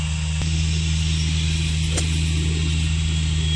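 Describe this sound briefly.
A steady low hum like an idling motor throughout.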